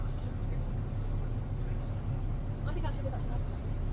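Tender boat's engine running under way, a steady low drone heard from on board, with faint voices in the background.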